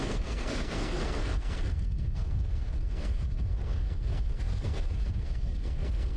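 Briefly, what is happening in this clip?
John Deere tractor pulling a John Deere 535 round baler through hay, engine and baler running as the rig moves away.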